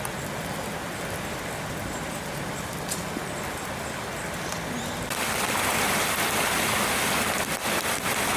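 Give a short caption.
Heavy wet snow falling on the enclosure, a steady hiss with scattered sharp taps of drops and flakes hitting surfaces.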